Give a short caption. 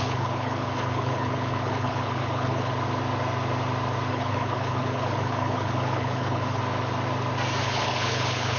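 Detroit Diesel engine running at a steady speed, driving a Frick circular sawmill while it saws a pine log.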